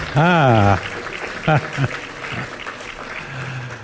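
A singing voice holds a last phrase that ends about a second in. Then an audience applauds, with a few voices mixed in.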